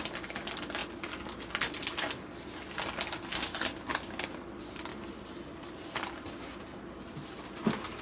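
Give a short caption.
Clear plastic wrapping around a cardboard figure box crinkling and rustling as hands handle and turn the box, in irregular crackles over a steady low hum.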